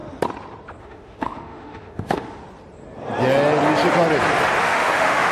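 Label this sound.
tennis crowd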